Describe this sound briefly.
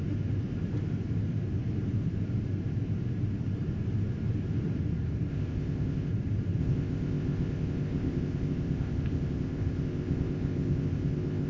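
Steady cabin noise of a Boeing 777-200ER on approach, heard from inside the cabin: a low, even rumble of engines and airflow, with faint steady tones above it.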